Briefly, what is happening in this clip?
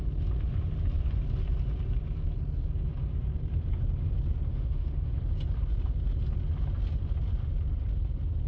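Motor vehicle running with a steady low rumble.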